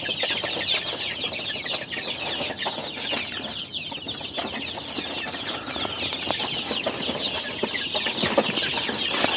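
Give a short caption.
A pen full of young chickens peeping without a break, many high chirps overlapping into a constant chatter.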